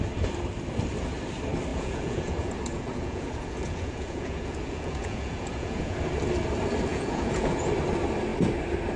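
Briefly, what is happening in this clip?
Passenger train coaches rolling away from the station, wheels rumbling and clicking over the rail joints with a few sharp clanks.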